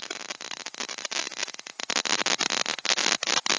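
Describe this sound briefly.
Compact trim router running and cutting a mortise in wood: a continuous noisy running sound with fine crackling as the bit chips out the wood.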